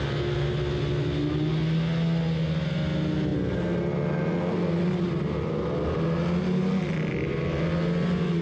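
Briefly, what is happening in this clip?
125cc race minibike engine heard on board at racing speed, its revs rising and falling again and again through the gears and corners, with wind rushing over the microphone.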